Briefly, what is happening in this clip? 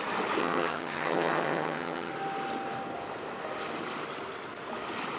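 Sea waves washing against a seawall.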